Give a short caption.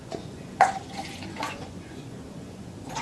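A few faint, short knocks and splashes as juice is poured from an aluminium can into small plastic cups.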